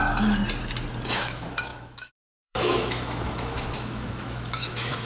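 Spoons clinking against soup bowls during eating, over a steady room hum. The sound drops out to total silence for about half a second near the middle, then the clinks and hum resume.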